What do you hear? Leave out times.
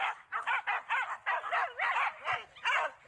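A pack of hunting dogs barks and yelps almost without pause in a fast, overlapping chorus, with a few drawn-out yelps among the barks.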